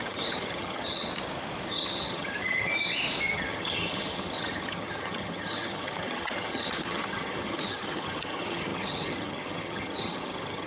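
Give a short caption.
Outdoor woodland ambience.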